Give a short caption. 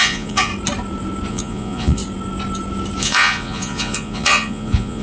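Wire clothes hangers clicking and clinking as saris are hung on them.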